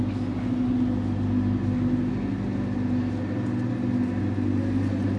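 A steady low mechanical hum, a motor or engine running evenly, with no distinct events.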